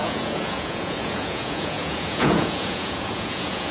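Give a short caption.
Steady background hiss of a working warehouse.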